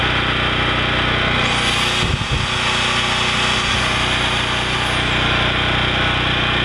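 The 9 HP Briggs & Stratton Vanguard OHV engine of a 5000-watt portable generator runs steadily. About two seconds in, a high whine rises, holds for about three seconds and falls away while the engine note dips briefly: a corded Craftsman 3/8-inch electric drill running off the generator and loading the engine.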